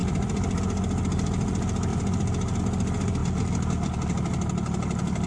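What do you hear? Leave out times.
Boat outboard motor running steadily at low trolling speed.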